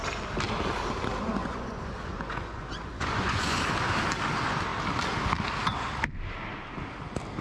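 Ice hockey practice on the rink: a steady scrape and hiss of skate blades on the ice, with scattered sharp knocks of sticks and puck. The hiss grows louder about three seconds in and thins out suddenly a few seconds later.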